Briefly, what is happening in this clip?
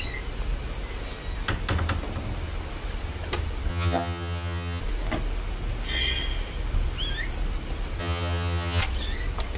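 Kittens mewing: short, high-pitched calls scattered through.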